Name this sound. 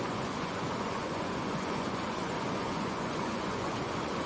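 river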